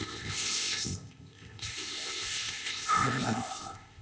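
Water running from a chrome bathroom faucet into a sink. It stops about a second in, starts again about half a second later, and stops near the end.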